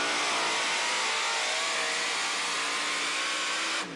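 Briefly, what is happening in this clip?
Twin supercharged engines of a modified pulling tractor at full throttle. The note climbs at launch, holds.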